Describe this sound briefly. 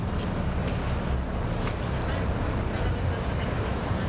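A boat's engine running steadily, with wind and water noise on the microphone.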